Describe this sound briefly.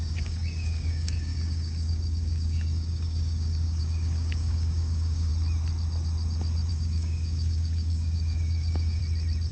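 Raccoon dog kits whining.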